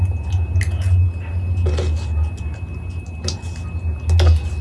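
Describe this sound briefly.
Close-miked eating of dahi golgappa: a metal spoon scooping and clicking in a disposable cup, and soft wet chewing of yogurt-soaked puris, over a steady low hum.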